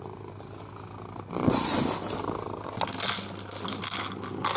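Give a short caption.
A domestic cat purring steadily, close by, with irregular bursts of knocking, rattling and rustling as it noses a plastic ball feeder across a wooden floor.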